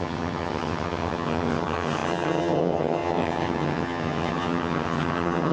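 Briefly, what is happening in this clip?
Surf.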